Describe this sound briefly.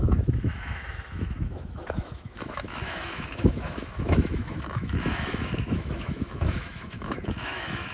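Old Aermotor water-pumping windmill working in the wind.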